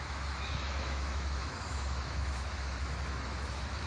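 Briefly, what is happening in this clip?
Steady traffic noise from a nearby toll road, a continuous low rumble with a hiss over it.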